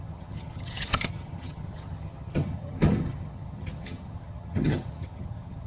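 Four short, dull knocks and bumps, the loudest about halfway through, from an air rifle being handled and raised against a wooden post.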